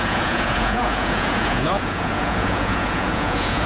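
VPM 900 vibratory sieve running, a steady loud mechanical drone with a low hum underneath.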